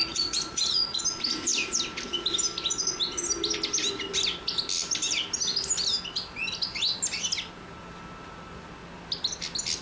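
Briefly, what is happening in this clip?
Six-month-old European goldfinch singing: a long, fast run of twittering, tinkling notes.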